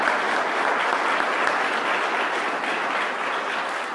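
Audience applauding, with a few louder close claps standing out in the first second and a half; the applause slowly eases off toward the end.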